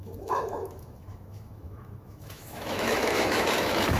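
Sliding patio door rumbling along its track for the last second and a half or so, a dense rattling roll.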